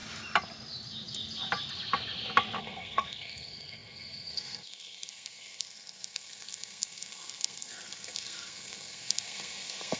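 Pancake batter sizzling in a small frying pan on a portable camp stove: a steady hiss with scattered crackling pops, cutting off abruptly near the end.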